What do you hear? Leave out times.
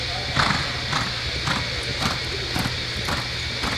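Reining horse loping on arena dirt.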